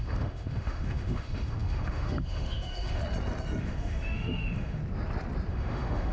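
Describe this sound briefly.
Wind rushing over an action camera's microphone while a downhill mountain bike runs fast over a rough dirt and rock trail, its tyres and frame rattling steadily. Spectators shout along the course, and a few short high squeaks cut through.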